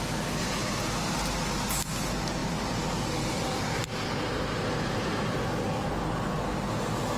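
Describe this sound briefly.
TIG welding a fillet weld with filler rod on 3 mm stainless (chrome-nickel) steel: a steady hiss with a low hum underneath that stays at one level throughout, over the constant noise of the running welding equipment.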